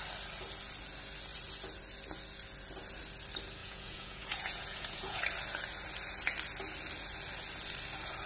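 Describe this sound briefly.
Balls of thick idli batter dropped into hot oil in a small iron kadai, frying with a steady sizzle.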